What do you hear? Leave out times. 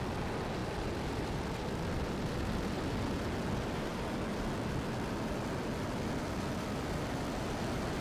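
Starship SN10's Raptor rocket engines firing for the landing burn.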